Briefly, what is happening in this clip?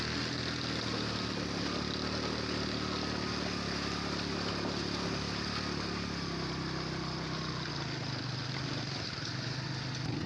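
Small motorcycle engine running, its pitch stepping up and down as it rides.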